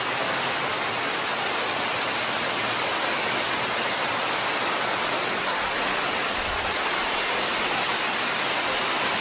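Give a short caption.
Steady, even rush of water from a tall waterfall and the stream cascading over the rock slabs below it.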